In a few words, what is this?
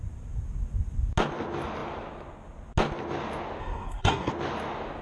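pistol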